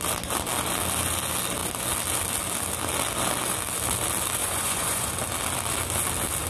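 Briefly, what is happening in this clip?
Stick-welding arc crackling steadily as nickel rod is run onto a cracked cast-iron engine block.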